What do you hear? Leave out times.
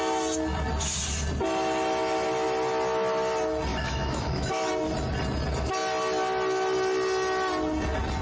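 Canadian Pacific diesel locomotives passing close by. The lead unit sounds its multi-tone air horn for a grade crossing in four blasts: two long, a short, and a final long. The diesel engines' low rumble runs underneath and between the blasts.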